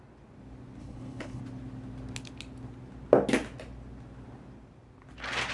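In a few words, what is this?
notebook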